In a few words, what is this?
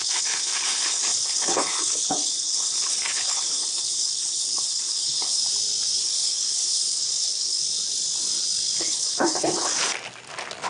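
cicadas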